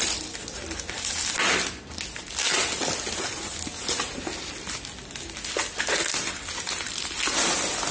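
Plastic packaging crinkling and tearing as tape and plastic film are peeled off a foam-wrapped box, in irregular rustles with two sharper, louder rips about one and a half and two and a half seconds in.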